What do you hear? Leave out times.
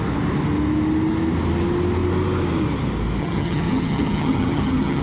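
Mercedes-Benz O-500MDA articulated bus pulling away and accelerating.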